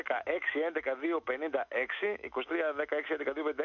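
Only speech: a man talking without a break.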